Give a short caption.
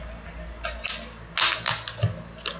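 Small clear plastic bag crinkling and crackling as it is handled and opened, in irregular bursts of sharp crackles and clicks.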